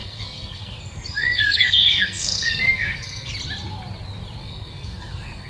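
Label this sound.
bird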